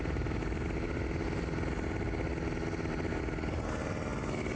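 Kawasaki Ninja RR 150's two-stroke single-cylinder engine running hard at a steady high pitch while the bike is ridden at speed, with wind rushing over the microphone.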